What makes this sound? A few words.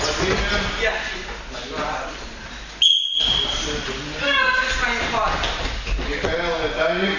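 signal tone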